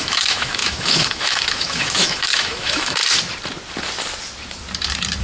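Silambam staff being spun: a run of short, irregular swishes through the air, the loudest and sharpest about three seconds in, mixed with feet scuffing on gravelly dirt.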